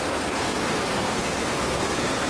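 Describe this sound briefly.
Steady, loud rushing of falling water, a close waterfall on Havasu Creek.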